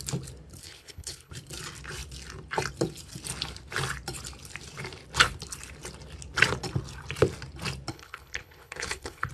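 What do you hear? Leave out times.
Fingers pressing and poking a gold jelly slime full of tiny beads, making many small wet clicks and crackles.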